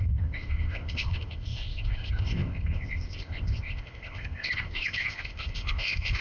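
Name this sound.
bird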